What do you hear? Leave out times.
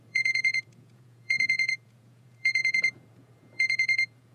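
Alarm clock beeping.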